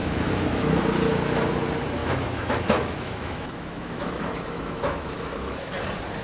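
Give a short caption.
Steady street traffic noise with a few sharp metal clicks of tongs against wire cooling racks.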